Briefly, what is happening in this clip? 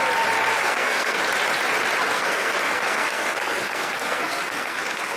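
Congregation applauding, with a few voices calling out.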